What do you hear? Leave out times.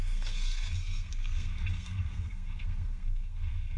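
Wind rumbling on the microphone.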